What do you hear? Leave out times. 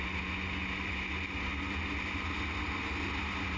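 Formula Renault single-seater's four-cylinder racing engine heard on board at speed. Its pitch climbs steadily and drops back at gear changes.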